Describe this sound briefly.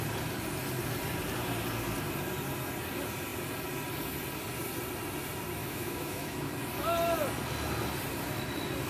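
Steady engine-like rumble with a faint even hum, over the hiss of a large karahi of small round gram-flour pakoras deep-frying in oil.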